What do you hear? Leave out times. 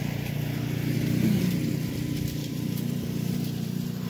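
Mighty Mac chipper-shredder's 7 hp Briggs & Stratton engine running hard on its rebuilt carburetor while the machine chews through leafy brush.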